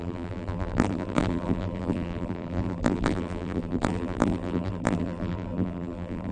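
Aerial fireworks shells bursting: about seven sharp bangs, several of them in quick pairs, over a steady low rumble.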